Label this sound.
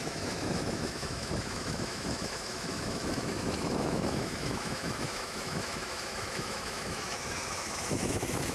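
gushing water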